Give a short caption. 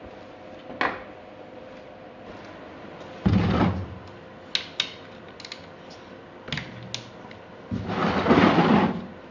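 Workshop handling sounds: scattered clunks and clicks of motorcycle parts and tools being handled and set down.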